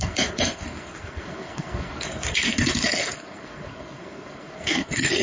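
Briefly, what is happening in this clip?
Dry natural-stone slate pencils being scraped and rubbed together by hand and clicking against the other sticks in a box, in irregular scratchy bursts with short pauses between.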